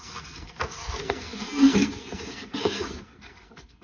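Pages of a picture book being turned by hand: paper rubbing and rustling, with a few small knocks and a soft bump about two seconds in.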